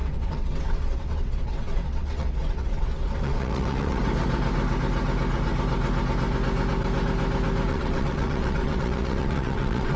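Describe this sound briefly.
Drag car engine heard from inside the cockpit: a low rumble at the starting line.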